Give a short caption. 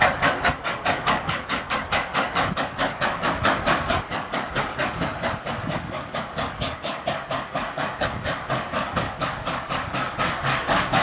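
Nickel Plate Road 765, a 2-8-4 Berkshire steam locomotive, working toward the listener with a fast, steady beat of exhaust chuffs that grows louder as it approaches.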